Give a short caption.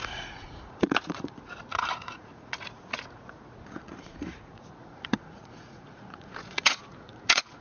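Sharp cracks and crunches in scattered clusters as a Casio fx-7700GE graphing calculator's already shattered screen and plastic case are broken up further.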